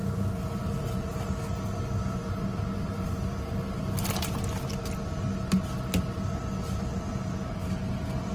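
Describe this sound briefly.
A large pot of water at a rolling boil on a glass-top hob.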